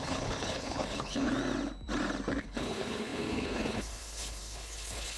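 Cordless drill boring holes through a Jeep Wrangler JL's sheet-metal rear body panel. The bit runs under load, stops briefly about one and a half seconds in, then runs again.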